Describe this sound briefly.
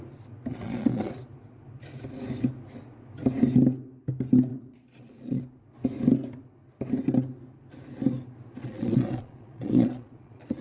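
Thick, soft freezer frost scraped off with a glass cup in repeated rasping strokes close to the microphone.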